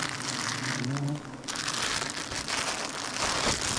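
Crinkling and rustling handling noise as giant honey bee comb is broken off, with the low hum of swarming bees for the first second or so.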